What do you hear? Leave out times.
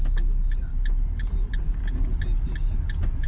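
Steady low rumble of a car's engine and tyres heard from inside the cabin while driving on city streets.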